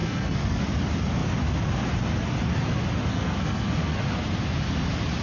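Ocean surf breaking and washing up a beach: a steady rush of noise with a heavy low rumble.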